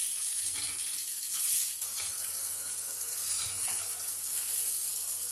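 Appe batter balls sizzling in oil in an appe pan over a gas flame, a steady hiss, with a few light scrapes and taps as the balls are turned over with a spoon to cook the other side.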